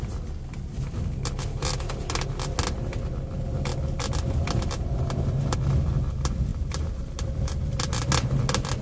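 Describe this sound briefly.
Steady low rumble of a moving vehicle, with many small clicks and crackles throughout.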